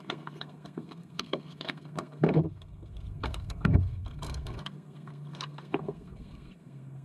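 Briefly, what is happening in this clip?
Coolant running out of the radiator's drain petcock through a hose, a steady liquid trickling and filling sound, with scattered clicks and knocks of hands handling the plastic radiator and its fittings.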